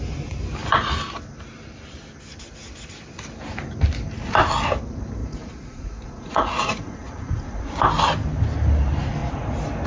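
Kitchen knife slicing through small peach tomatoes and hitting the cutting board: four sharp knocks, spaced unevenly a couple of seconds apart.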